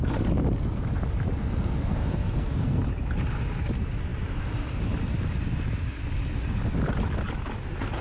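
Mountain bike descending a dusty gravel downhill trail at speed: wind rushing over the microphone and knobby tyres rolling over dirt and gravel in a steady loud rumble, with short knocks and rattles from the bike over bumps.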